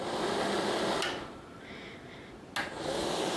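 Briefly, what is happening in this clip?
A 12-volt RV roof vent fan motor and blades run in two short spells, each begun and ended by a click of its forward/reverse switch.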